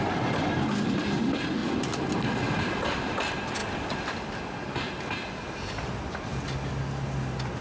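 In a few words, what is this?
train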